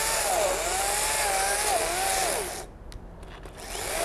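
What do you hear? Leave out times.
Makita top-handle battery chainsaw cutting into a persimmon trunk in four runs. Its motor whine sags in pitch and recovers as the chain bites into the wood.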